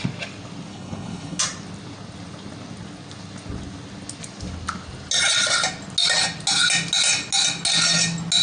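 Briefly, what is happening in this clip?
Metal spatula scraping and clinking against steel cookware as mashed vegetables are scooped into a kadhai of masala gravy. A few separate clinks come first.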